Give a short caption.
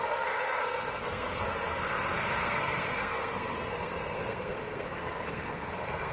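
Light turbine helicopter flying low and slow at close range: steady rotor and turbine noise with a thin high whine. It eases off a little mid-way.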